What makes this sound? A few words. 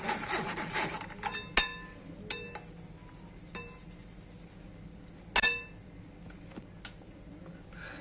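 flour sieve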